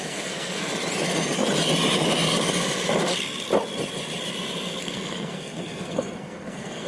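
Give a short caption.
Two R/C monster trucks racing on a dirt track: their motors and drivetrains whining up and down in pitch as they accelerate and turn, tyres scrabbling on dirt.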